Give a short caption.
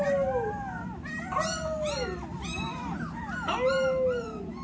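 A litter of young puppies whining and crying together: many overlapping falling whines.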